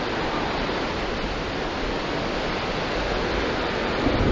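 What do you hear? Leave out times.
Steady rushing of a mountain river's white-water rapids far below.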